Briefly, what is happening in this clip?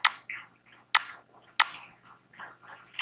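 A computer mouse clicking, about five sharp single clicks at uneven intervals, against near silence.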